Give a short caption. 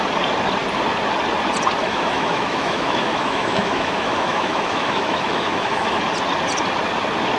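Forest stream running steadily, an even rush of flowing water with brief louder splashes here and there.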